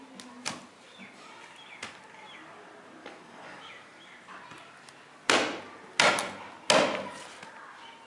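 Meat cleaver chopping meat and bone on a wooden stump chopping block: a few light knocks, then three hard chops in quick succession a little past halfway.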